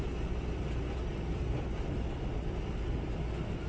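Truck's diesel engine and road noise heard from inside the cab while driving, a steady loud drone with a strong low rumble.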